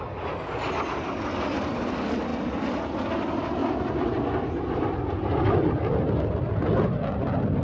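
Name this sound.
fighter jet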